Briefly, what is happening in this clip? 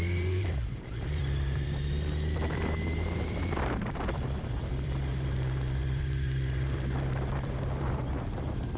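Sport motorcycle engine under way.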